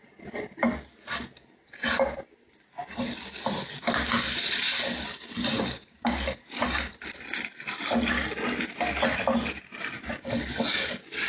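A wooden spatula scraping and turning frying chebupeli pastries in a non-stick frying pan, in uneven strokes, with the hot oil sizzling under them.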